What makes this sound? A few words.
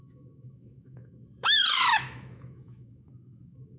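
parrot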